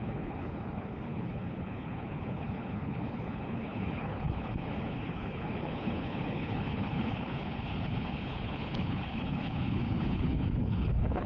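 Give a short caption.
Ocean surf and wind buffeting the microphone in a steady rush.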